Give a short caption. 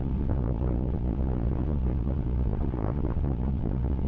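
Steady noise of a rainstorm: wind buffeting the microphone, with a fine patter of rain over it.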